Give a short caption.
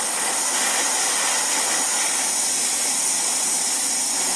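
Gravity-feed airbrush spraying thinned acrylic paint.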